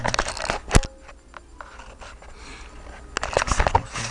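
Handling noise from a handheld camera being moved and gripped: a few clicks, a loud sharp knock about a second in, then rubbing and a cluster of knocks near the end.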